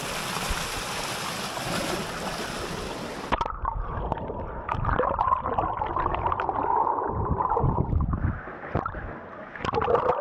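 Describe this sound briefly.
River water rushing over rock.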